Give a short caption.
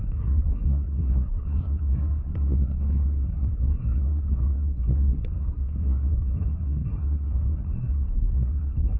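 Heavy wind buffeting on a bike-mounted camera's microphone as a road bicycle rides along at speed, a loud steady rumble.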